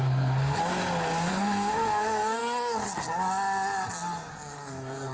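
Renault Clio R3 rally car's four-cylinder engine revving hard while the car slides through a gravel corner at close range. The pitch rises and falls with throttle and gear changes, with a sharp drop and climb about halfway through, and the engine grows quieter near the end as the car moves away.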